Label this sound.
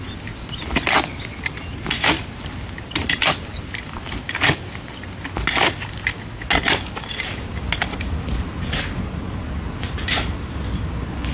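knocking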